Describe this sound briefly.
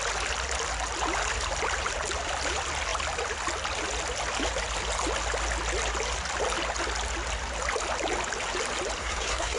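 Shallow stream running over stones and riffles, a steady rushing and trickling, with a low steady rumble underneath.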